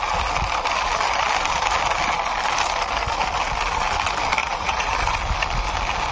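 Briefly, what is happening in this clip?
Plastic wheels of a toy cement mixer truck rolling steadily over rough concrete as it is pushed by hand.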